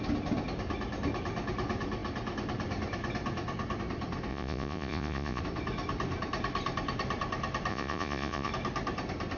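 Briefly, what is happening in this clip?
Electric corn mill running steadily as it grinds fresh corn into masa.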